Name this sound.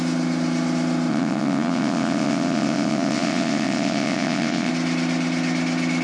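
sawmill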